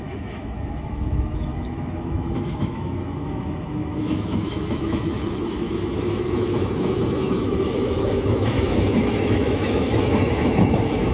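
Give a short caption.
RER C double-deck electric commuter train running past on the tracks, its rumble and wheel noise growing steadily louder.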